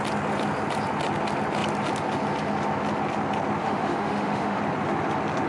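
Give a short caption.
Hoofbeats of an unshod horse trotting on a gravel driveway.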